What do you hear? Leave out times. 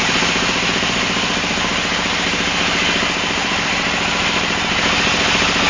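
Sawmill vertical band saw running steadily, its blade ripping acacia planks that are fed through by hand.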